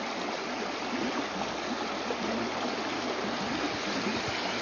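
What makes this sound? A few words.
stream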